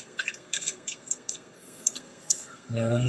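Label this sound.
handling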